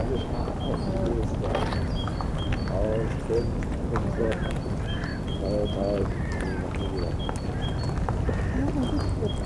berlin, plänterwald: spreeufer - the city, the country & me: cracking ice-sheets
cracking ice-sheets, voices of promenaders
the city, the country & me: february 12, 2012
12 February 2012, 15:40